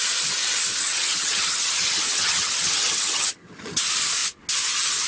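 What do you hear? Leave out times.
Compressed-air gravity-feed spray gun hissing steadily as it lays a thin dark-grey guide coat of acrylic filler primer.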